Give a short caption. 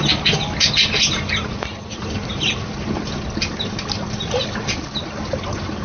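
Backyard aviary birds calling.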